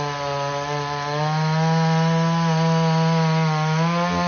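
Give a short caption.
Gas chainsaw bucking logs.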